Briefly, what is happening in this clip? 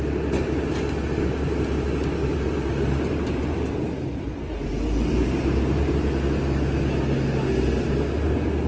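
Sany SY365H crawler excavator's diesel engine running steadily, with a few short knocks.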